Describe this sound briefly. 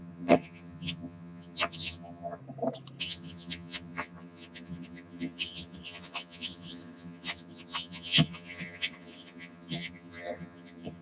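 Hands handling small plastic parts and wires on a wooden tabletop: scattered light clicks and rustles.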